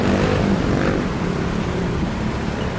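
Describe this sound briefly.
An old jeepney's diesel engine running loud as the jeepney pulls across an intersection, over steady city traffic.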